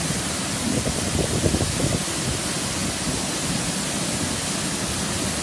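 Waterfall pouring into a rock pool: a steady rushing of falling water.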